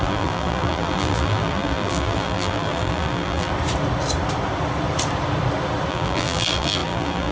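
Kitchen knife slicing through a tomato on a cutting board: a few soft taps of the blade reaching the board about a second apart, then one sharper knock near the end. A steady low hum runs underneath.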